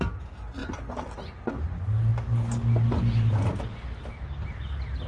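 Steel buffer-stop frame knocking and scraping against the rails as it is shifted along the track, with several sharp knocks in the first two seconds. A low steady hum runs underneath, loudest in the middle.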